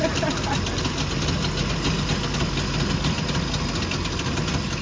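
A motor engine running steadily with a low, even hum that stops abruptly at the end.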